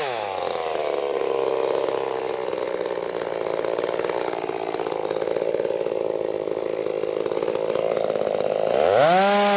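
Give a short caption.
Ported Echo CS-355T 35cc two-stroke chainsaw at full throttle cutting through sugar maple.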